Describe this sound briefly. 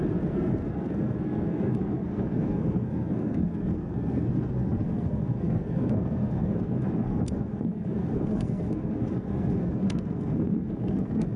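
A car's engine and road noise heard from inside the cabin as it drives.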